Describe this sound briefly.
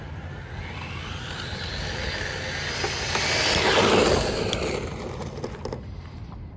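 Tamiya MF-01X RC car with a 15-turn HPI electric motor running flat out.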